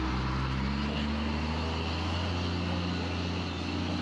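A road vehicle's engine running close by as it moves slowly past, a low steady hum whose pitch shifts a little.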